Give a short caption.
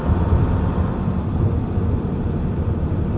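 Diesel engine of a moving double-deck bus running steadily, heard from the back seat inside the bus, with tyre and road noise.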